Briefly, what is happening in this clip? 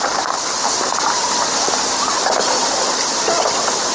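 Scattered light clicks and taps of tent poles and footsteps on dry grass as a tent awning is being taken down.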